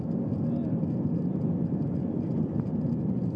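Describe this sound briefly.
Cabin noise inside an Airbus A320 climbing just after takeoff: the jet engines and the air rushing past make a steady, even noise with a low hum and a few faint steady tones.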